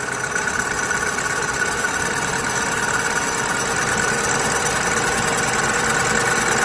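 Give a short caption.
Colchester Student variable-speed lathe running while facing a large metal disc, with a steady whine from the machine that grows slowly louder. The spindle speed is being wound up as the tool moves in toward the centre, to hold a surface speed of about 200 to 250 metres a minute for a good finish.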